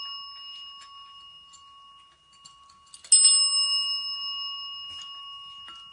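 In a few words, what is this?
service bell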